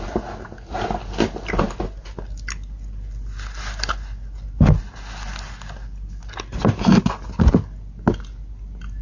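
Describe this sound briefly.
Close-up chewing and crunching of food, in irregular bursts, with a few short sharp clicks in between.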